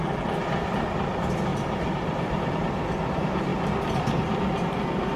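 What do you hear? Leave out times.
The 1934 Škoda 'Modrý šíp' motor railcar M 274.004 running.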